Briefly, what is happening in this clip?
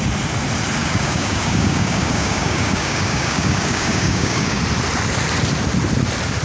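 Wind buffeting the microphone: a steady rushing noise, heaviest in the low end, with no let-up.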